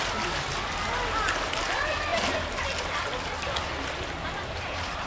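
Pool water splashing and sloshing as a hippopotamus and her calf play in it, with distant voices of onlookers underneath.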